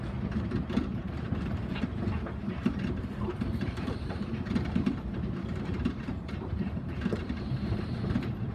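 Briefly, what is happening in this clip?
Rubber-tyred people-mover train running along a concrete guideway, heard from inside the front cab: a steady rumble with frequent clicks and knocks as it passes over the guideway.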